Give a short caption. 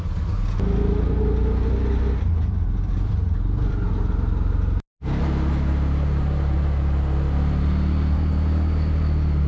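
Auto-rickshaw (tuk-tuk) engine running steadily as it drives along a town street, heard from inside the open-sided passenger cabin.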